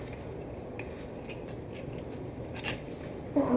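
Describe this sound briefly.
Plastic Transformers Optimus Prime action figure being twisted and folded by hand: a few scattered sharp clicks of its plastic joints and parts snapping into place, with quiet handling between them.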